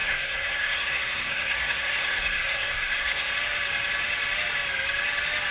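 Coal forge running on forced air: a steady whir from the air blower with a slight waver in pitch, over the even hiss of the fire.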